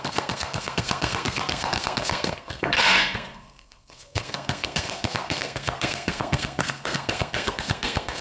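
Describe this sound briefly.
A deck of tarot cards being shuffled by hand: a rapid, continuous patter of light card clicks.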